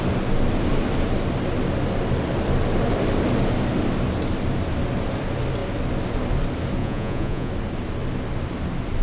Unnamed Road, Malton, UK - inside church porch ... outside storm erik ...
inside church porch ... outside ... on the outskirts of storm erik ... open lavaliers on T bar on tripod ...
9 February 2019, 07:50